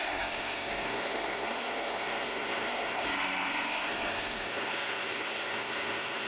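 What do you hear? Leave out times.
Helicopter turbine engine running with a steady high whine.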